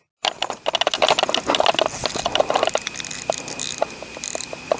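Fishing reel's drag clicking in a fast run for about two seconds as a fish strikes and pulls line off, then slowing to scattered clicks. A faint steady high tone runs underneath.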